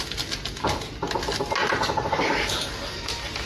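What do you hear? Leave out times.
Seasoning packet crinkling and taco seasoning pattering onto a foil tray.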